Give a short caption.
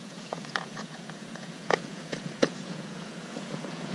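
A motor vehicle driving past on the road.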